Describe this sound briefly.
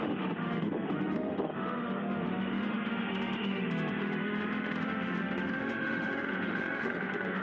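Pit bike's small engine running at a steady speed.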